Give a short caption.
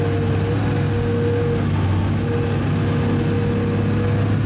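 Caterpillar 345B L Series II excavator's diesel engine running steadily under working load while it digs and swings, with a high whine that sags and recovers several times.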